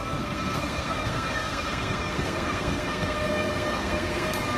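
Two ÖBB class 1116 Taurus electric locomotives hauling a passenger train slowly past: a steady electric whine in several tones over the low rumble of wheels on the rails.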